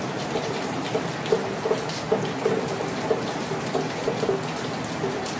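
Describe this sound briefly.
Steady rain falling on an empty street: a constant hiss with many sharp individual drops and drips ticking on hard surfaces. The drops come more often in the later part.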